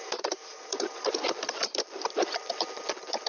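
Typing on a computer keyboard: a quick, uneven run of key clicks, several a second, with a short pause near the end.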